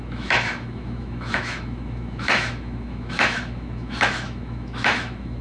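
Kitchen knife slicing peeled cucumber into bite-sized pieces on a plastic cutting board: about seven short, sharp cuts, roughly one a second, each ending as the blade meets the board.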